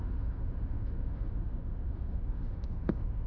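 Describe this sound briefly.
Steady low rumble inside a car's cabin, its engine idling while it waits in traffic.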